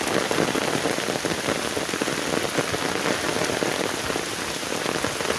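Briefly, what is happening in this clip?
Heavy rain falling onto floodwater and wet ground: a dense, even hiss that holds steady throughout.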